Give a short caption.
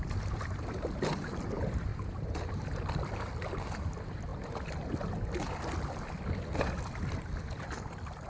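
Sea water sloshing and splashing around a camera held at the water's surface.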